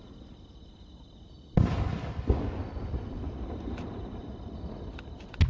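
Aerial firework shells from Nomura Hanabi Kogyo bursting: a loud boom about one and a half seconds in with an echoing tail, a smaller bang soon after, a few faint pops, and another sharp boom near the end.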